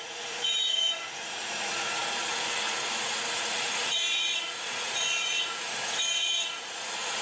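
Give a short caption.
CNC router cutting parts from a sheet board, with a steady whine of several tones over the hiss of its dust extraction.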